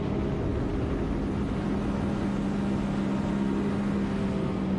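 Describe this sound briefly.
Jet ski engine running at a steady high speed, around 34 mph, a constant drone over the hiss of water spray and wind.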